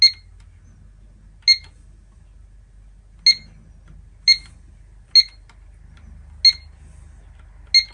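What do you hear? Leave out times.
Pyronix alarm keypad beeping at each key press as zone settings are keyed in.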